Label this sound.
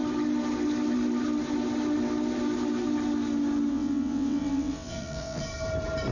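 steam locomotive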